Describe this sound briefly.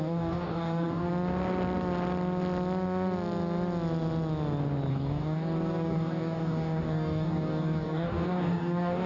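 FPV drone's electric motors and propellers buzzing loudly from on board, the pitch gliding down and back up several times as the throttle changes through low banked turns, over a steady hiss.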